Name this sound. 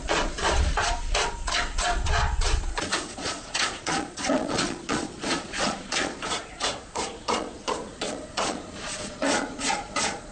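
scraping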